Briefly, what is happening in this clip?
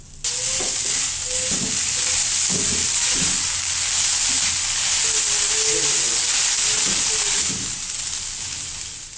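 Grated coconut and palm sugar sizzling in a non-stick frying pan, stirred with a silicone spatula that scrapes the pan in repeated strokes. The sizzle starts abruptly and fades away.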